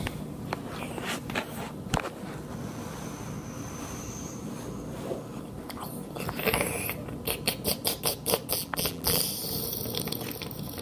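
A plush toy's fur rubbing and scraping against the phone's microphone. About two-thirds through comes a quick run of about ten sharp smacking clicks, roughly five a second: mock chomping as the toy pretends to eat.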